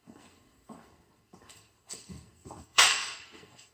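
Footsteps on a hard tiled floor in empty, bare rooms, a step about every half second. About three seconds in comes a single sharp knock, the loudest sound, which fades out over most of a second.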